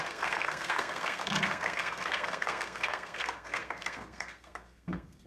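Audience applause, dense clapping that dies away after about four seconds, followed by a couple of soft thumps near the end.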